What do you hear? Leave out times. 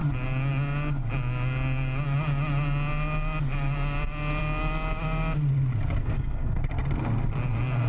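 Onboard sound of a racing kart's two-stroke engine at race pace. Its note climbs on the straights and falls away when the driver lifts for corners.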